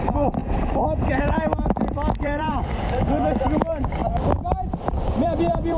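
Waterfall water splashing and gurgling around a wet camera held at the surface of the plunge pool, with a constant rush and rumble underneath and many short bubbling tones.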